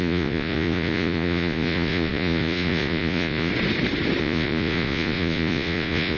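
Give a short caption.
BMW E36 M3's straight-six engine driven hard on track, its note rising and falling with throttle and gear changes, mixed with wind buffeting on the microphone.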